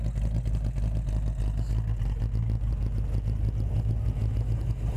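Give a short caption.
Small-block Chevy 350 V8, bored .040 over with Vortec heads and a Crane Energizer 282 camshaft, idling steadily through an AP XLerator muffler and dual tips.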